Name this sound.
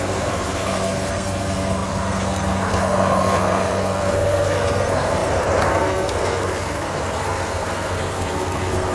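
water hose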